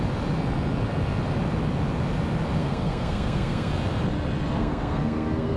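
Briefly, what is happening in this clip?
2019 Aprilia RSV4 RR's V4 engine accelerating hard at high speed.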